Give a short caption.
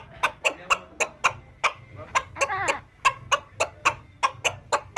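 Chicken clucking.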